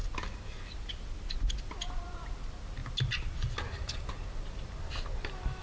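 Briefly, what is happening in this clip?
Tennis rally.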